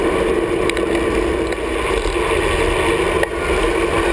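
Steady rush of wind and road noise on a camera mounted on a road bike's handlebars, riding in a pack of racing cyclists, with a low rumble underneath. Two short sharp clicks come about one and three and a half seconds in.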